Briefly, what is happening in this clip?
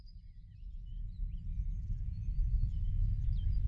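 Several birds chirping and calling in short, high notes over a loud low rumble.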